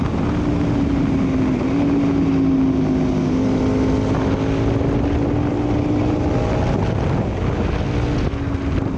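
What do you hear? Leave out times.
Aprilia Tuono 1000R's 60° V-twin engine running at fairly steady revs at road speed, with slight dips in pitch a couple of times. Heavy wind rush on the microphone.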